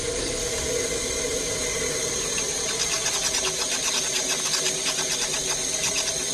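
Steam injector on a third-scale Burrell showman's traction engine running, feeding cold water into the boiler: a steady rushing hiss with a held tone that drops a little in pitch about two and a half seconds in, joined by a fast fine ticking.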